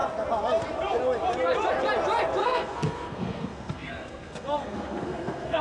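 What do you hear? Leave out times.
Players shouting and calling to each other on the pitch.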